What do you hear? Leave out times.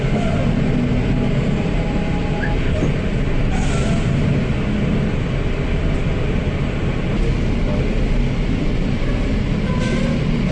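Steady engine and road rumble heard inside a coach's cabin.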